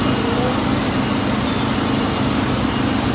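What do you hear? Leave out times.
The Tuula II water bus's engine running steadily, a constant low drone.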